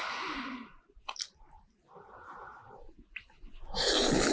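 A person blowing on a lifted bundle of thick noodles to cool them, then a loud slurp as the noodles are sucked in near the end.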